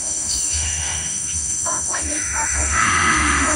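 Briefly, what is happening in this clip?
Steady high-pitched insect chorus.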